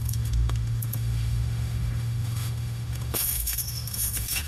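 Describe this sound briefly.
Small metal items clicking and jingling as a metal survival tin and its contents are handled and turned over.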